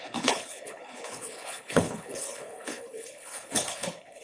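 Cardboard packaging rustling and scraping as a plastic remote-control transmitter is worked out of its cardboard insert, with a few sharp knocks and clatters of plastic against cardboard, the loudest about two seconds in and near the end.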